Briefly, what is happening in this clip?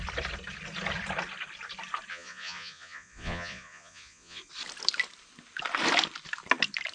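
Water sloshing and pouring in irregular bursts.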